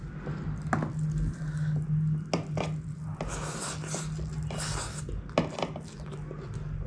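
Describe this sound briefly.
Close-up eating sounds of egg chow mein being eaten by hand: chewing, with a few louder noisy bursts and scattered clicks, over a low steady hum.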